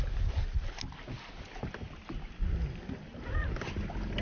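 Wind rumbling on the microphone out on a boat on choppy lake water, with one sharp click about a second in.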